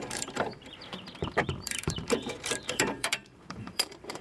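Irregular metallic clicks and knocks of a ratchet, socket and cheater pipe being worked on a high-torque caliper bracket bolt, with a sharper click about four seconds in.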